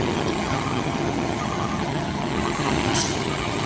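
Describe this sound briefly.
Diesel engines of loaded cargo trucks passing close by.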